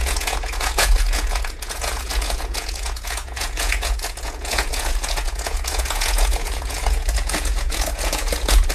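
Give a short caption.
Clear plastic bag crinkling and rustling as it is handled and opened, the small bags of diamond-painting drills inside shifting against each other.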